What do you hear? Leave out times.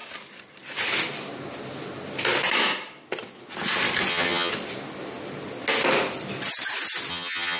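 Cardboard box and its packaging being handled during unpacking: irregular scraping, rustling and knocking as flaps are opened and foam and plastic-wrapped parts are pulled out.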